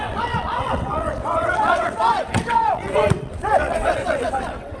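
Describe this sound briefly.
Volleyball rally.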